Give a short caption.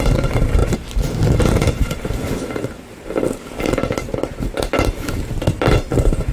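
Fingernails and fingertips tapping and scratching on a glossy plastic play ball close to the microphone.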